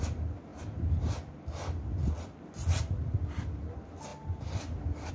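Metal palette knife scraping thick white paint across a stretched canvas in quick repeated strokes, about two a second.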